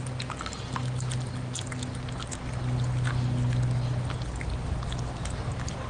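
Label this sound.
dog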